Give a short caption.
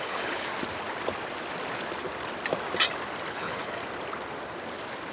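Small waves washing steadily on a pebble shore.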